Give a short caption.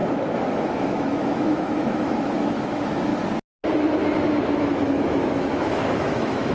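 London Underground 1972 Stock tube trains running through a deep-level station: a steady rumble with a motor whine slowly rising as a train pulls out into the tunnel.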